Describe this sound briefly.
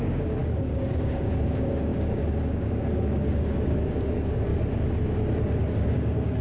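LiAZ-4292.60 city bus heard from inside its passenger cabin while driving: a steady drone of its diesel engine and road noise.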